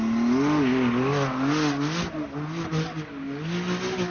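Porsche 911 Turbo's twin-turbo flat-six revving hard while drifting, its pitch rising and falling in waves as the throttle is worked, with the rear tyres squealing and spinning against the tarmac.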